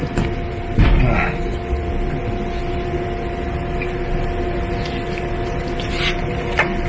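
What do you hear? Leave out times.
A steady machine hum holding a few fixed tones.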